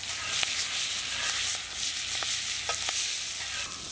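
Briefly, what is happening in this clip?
Marinated shark fish pieces sizzling in hot oil on a large flat iron pan, a steady hiss of frying with scattered sharp crackles and pops.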